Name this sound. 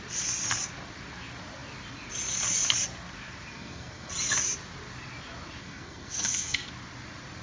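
servo motor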